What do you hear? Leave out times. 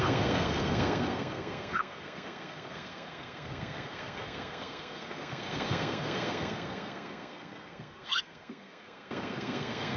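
Sea waves breaking and washing over a boulder shore.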